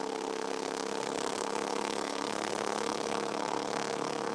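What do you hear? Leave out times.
Triumph Bonneville Scrambler 900's 900cc parallel-twin engine running under way through an aftermarket exhaust, its note steady with slight rises and falls in pitch.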